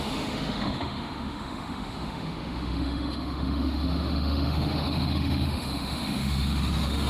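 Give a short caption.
Loaded tractor-trailer dump trucks driving past one after another, their diesel engines running with a deep drone and tyres hissing on the wet, slushy road.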